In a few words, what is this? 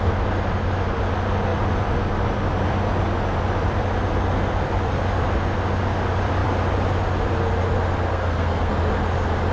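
grader engine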